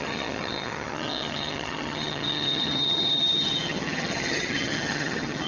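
Steady road-traffic noise, with a vehicle horn sounding briefly several times, longest about halfway through.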